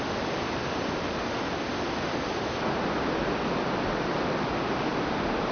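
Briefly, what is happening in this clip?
Rushing white water of mountain river rapids below a waterfall: a loud, steady noise of water.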